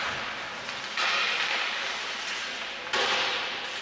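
On-ice sounds of an ice hockey game in a rink: two sudden sharp hits, about a second in and about three seconds in, each trailing off into a hissing scrape that fades over about a second, over a steady rink hum.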